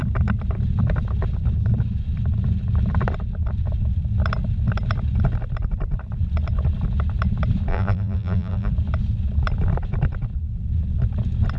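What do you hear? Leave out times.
Vehicle driving fast on a dirt road, heard from inside the cabin: a steady, loud low rumble of engine and tyres on the rough track, with frequent short rattles and knocks.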